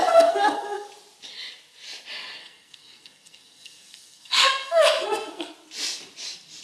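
A woman sobbing in grief: two bouts of wailing cries, one at the start and one about four seconds in, with gasping breaths between.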